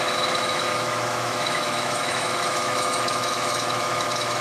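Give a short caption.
Milling machine running.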